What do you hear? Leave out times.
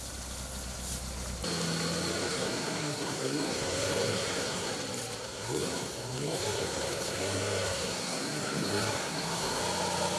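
Off-road 4x4's engine revving up and down repeatedly, its pitch rising and falling.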